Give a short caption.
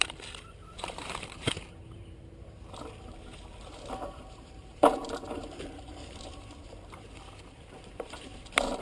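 Bicycle rattling and clicking as it rides over a rough dirt trail.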